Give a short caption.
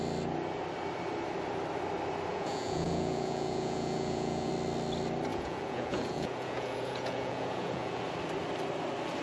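Electrofishing boat's engine and generator running steadily.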